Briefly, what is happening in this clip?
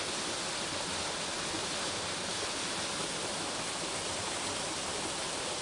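Small waterfall pouring into a shallow rocky pool, with the stream running over stones: a steady, even rush of water.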